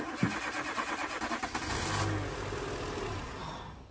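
Car engine starting, then running briefly before fading out toward the end.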